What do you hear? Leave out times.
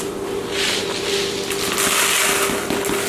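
Dry oats poured from a cardboard canister into a plastic bowl, a soft hissing patter in two spells.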